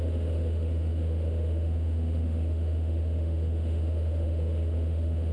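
Cessna 152's four-cylinder engine and propeller running steadily, heard inside the cabin as a deep, even drone.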